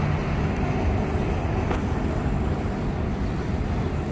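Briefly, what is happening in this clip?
Steady rumble of a running vehicle or passing traffic, strongest in the low end.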